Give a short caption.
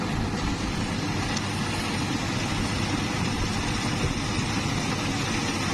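Rice combine harvester running in a ripe paddy crop, cutting and threshing as it goes, with a steady machine drone.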